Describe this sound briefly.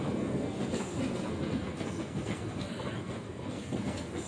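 Kyiv metro Type E train car running at speed, heard from inside the car: a steady rumble of wheels on rail, with irregular clickety-clack clicks over the rail joints.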